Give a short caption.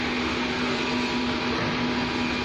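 Industrial vacuum fryer machinery running: a steady motor and pump hum with an even whir, unchanging throughout.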